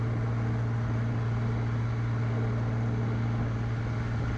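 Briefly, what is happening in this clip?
John Deere 3140 tractor's six-cylinder diesel engine running steadily under load at road speed, a strong, even low hum with no change in pitch.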